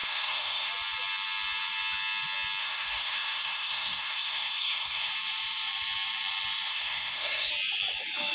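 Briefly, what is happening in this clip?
Cartridge-needle tattoo pen machine running with a steady hum as the needle works ink into skin along the outline.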